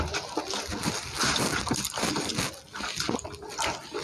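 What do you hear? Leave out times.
Two people eating rice and chicken curry by hand: wet chewing and mouth clicks, with fingers mixing rice on plates, in a steady irregular patter of small sounds.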